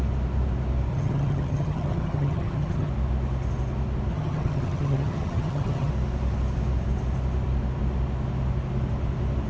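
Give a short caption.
Volvo bus driving along at a steady pace, its engine a constant low drone under road noise.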